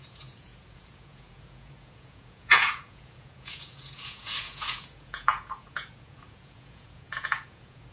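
Gloved hands handling a circuit board on bubble wrap: a sharp click about three seconds in, then a couple of seconds of rustling, followed by a few light clicks.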